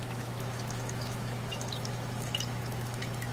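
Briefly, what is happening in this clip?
Water draining in a swirling vortex through a homemade tornado tube from one 2-litre pop bottle into the other, with many small splashing, dripping ticks over a steady low hum.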